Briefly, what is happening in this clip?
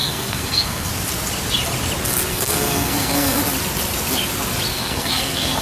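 Honeybees buzzing as they forage on strawberry-tree blossoms.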